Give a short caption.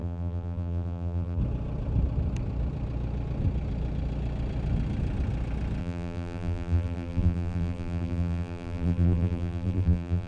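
A 4x4's engine running steadily at idle, a low rumble with small rises and falls.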